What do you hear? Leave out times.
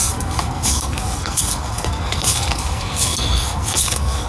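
A peeled wooden stick being twisted in a small handheld plastic pencil sharpener, the blade shaving off curls of wood for fire kindling in short repeated scraping strokes, with a few sharp clicks.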